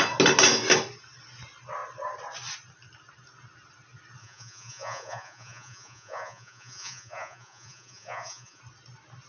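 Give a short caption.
A dog barking several times in short single barks.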